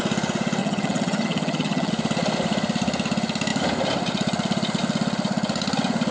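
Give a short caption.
Hand tractor's single-cylinder diesel engine running steadily with a rapid, even beat as the tractor drives along, hauling a rice thresher.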